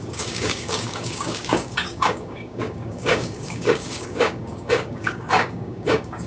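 Close-miked chewing and mouth sounds from eating vegetable pancake (yachaejeon): short, wet smacks and clicks about twice a second.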